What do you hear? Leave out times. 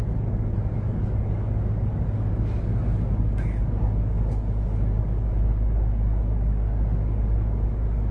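Steady low rumble of a Taiwan High Speed Rail 700T train running at speed, heard from inside the passenger cabin.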